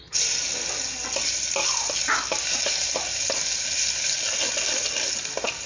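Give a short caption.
Crushed black pepper and garlic hitting hot ghee in an aluminium pot.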